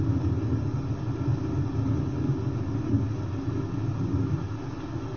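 A long roll of thunder that breaks in sharply just after the start and keeps rumbling, over a steady hiss of rain.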